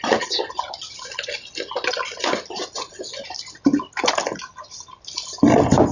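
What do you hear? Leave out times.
Small paper slip being handled and unfolded: faint, irregular crinkling and rustling.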